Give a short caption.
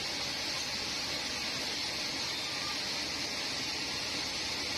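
Band sawmill running steadily, its blade sawing through teak wood.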